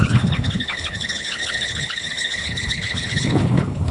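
A kolecer, a wooden wind propeller on a tall bamboo pole, squealing steadily as it spins in the wind. The high squeal pulses rapidly with the turning and stops about three and a half seconds in, over low wind rumble.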